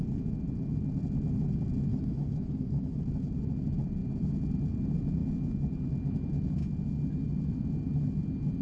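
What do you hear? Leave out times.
Steady cabin noise inside an Airbus A340-600 in flight: a deep, even rumble from the airflow and its four Rolls-Royce Trent 500 engines.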